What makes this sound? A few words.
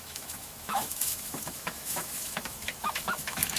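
chicken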